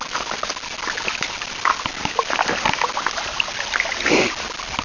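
Footsteps on wet river rocks and gravel: irregular clicks and knocks, over a faint trickle of shallow water.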